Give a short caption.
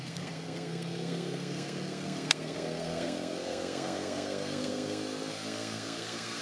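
A motor engine running steadily.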